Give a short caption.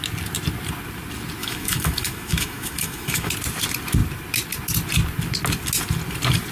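Small plastic clicks, taps and handling noise from the parts of a GHD Platinum hair straightener arm being worked back together by hand.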